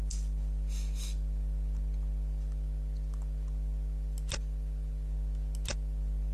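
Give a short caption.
Computer mouse clicks.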